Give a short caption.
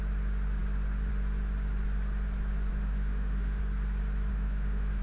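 Steady low hum with a constant hiss over it, unchanging throughout, with no distinct knocks or events.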